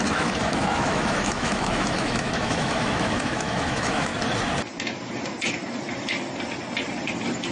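Garden-scale model train running along its track, a steady rumble with fast clicking from the wheels and rails. About four and a half seconds in it cuts off abruptly to a thinner sound with sparser sharp clicks.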